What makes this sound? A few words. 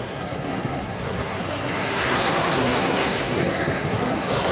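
sea waves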